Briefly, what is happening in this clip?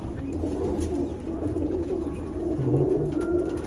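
Pigeons cooing without a break in the loft, with scattered short splashes and wing flaps as birds are dipped in a bucket of water and released.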